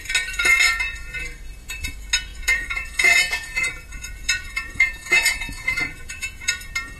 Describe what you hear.
METLImpt Sai Weapon Foley Scrape, Glass Bowl, Long
I recorded my Sai to get a variety of metal impacts, tones, rings, clangs and scrapes.
metal, strike, impact